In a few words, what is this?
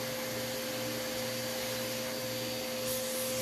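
vacuum cleaner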